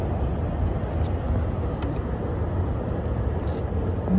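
Steady low outdoor background rumble with a few faint ticks. Near the end comes a short hummed "mm" from the person biting into the stuffed squid.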